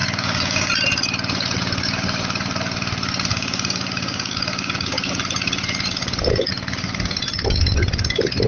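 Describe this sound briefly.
Small petrol engine of a walk-behind rotary power tiller running steadily while its tines churn a flooded, muddy paddy field.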